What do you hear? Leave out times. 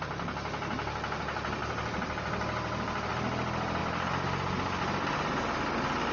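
Swaraj 963 FE tractor's diesel engine running steadily while it pulls a plough through the soil.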